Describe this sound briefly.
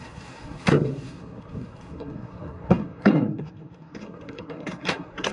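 Hard plastic DeWalt tool case being handled and shifted on a pickup truck bed: a few separate thumps and clunks.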